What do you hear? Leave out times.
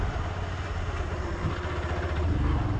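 Motorcycle engine running steadily while riding, a low, even engine note.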